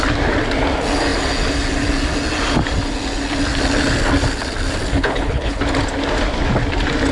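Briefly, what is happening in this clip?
Norco Torrent Steel hardtail mountain bike rolling down a dirt trail: a continuous rumble of tyres on the ground and wind on the microphone, with a steady hum throughout and scattered small knocks and rattles from bumps.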